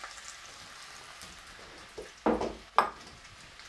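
Chopped onions and sliced chorizo sizzling faintly in hot olive oil in a pot, with two louder knocks about two and a half and three seconds in.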